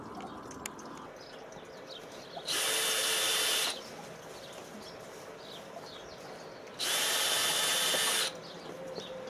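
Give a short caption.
Cordless drill driving screws into decking-board timber.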